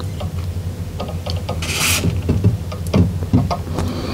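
A short hiss of silicone spray from an aerosol can, about two seconds in, applied to a printer's metal bar, among faint clicks and taps of handling.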